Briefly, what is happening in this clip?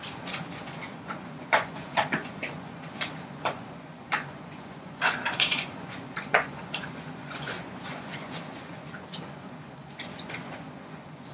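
Classroom room noise while students work quietly: scattered small clicks, taps and brief rustles over a low steady hum.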